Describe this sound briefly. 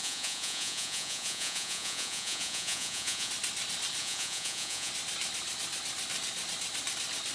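Circa-1896 model single-cylinder steam engine running on live steam: a fast, even exhaust beat with steam hissing from its leaking dummy piston rod gland.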